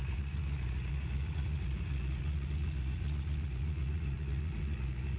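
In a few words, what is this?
aircraft engine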